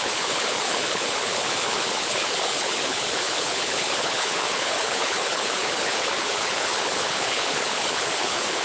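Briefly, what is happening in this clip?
Multi-blade stone cutting machine's large water-cooled diamond saw blade cutting through a stone block, with cooling water spraying over the cut: a loud, steady hiss that does not change.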